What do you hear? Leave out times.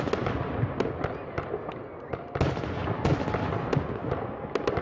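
Aerial fireworks shells bursting.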